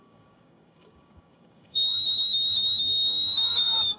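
A sudden, very loud, steady high-pitched squeal, one piercing tone with a fainter, higher overtone, that starts about halfway in, holds for about two seconds and cuts off.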